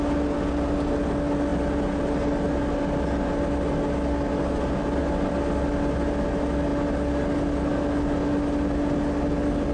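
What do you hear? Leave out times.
Volvo B7TL double-decker bus driving at a steady pace, heard from the upper deck: engine drone under a constant loud whine from the cooling fan.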